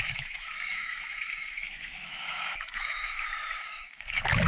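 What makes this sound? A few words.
water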